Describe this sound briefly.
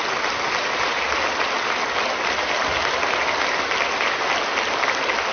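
Audience applauding steadily: dense, even clapping from a full house.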